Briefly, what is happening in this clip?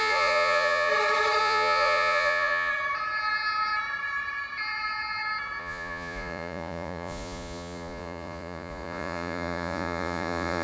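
Two-tone fire-engine sirens (German Martinshorn) sounding.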